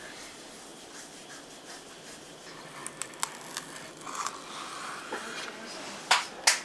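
Crisp baked meringues being lifted and peeled off baking paper: light paper crinkling and scraping with small ticks, then two sharp clicks close together near the end.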